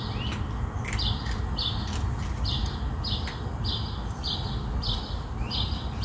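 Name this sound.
animal call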